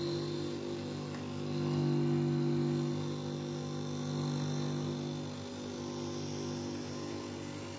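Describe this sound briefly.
Semi-automatic optical lens edger running, its motor humming and its grinding wheel shaping a clamped spectacle lens with a steady hiss.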